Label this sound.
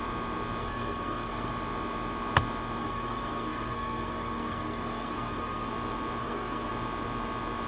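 hum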